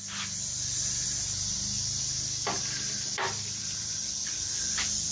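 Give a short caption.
BB gun fired at a prairie rattlesnake: sharp pops.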